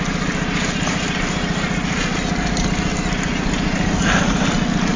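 Small outboard motor running steadily at idle.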